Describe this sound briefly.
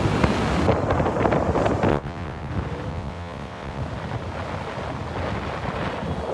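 Wind rushing over the microphone of a camera on the roof of a car moving at speed.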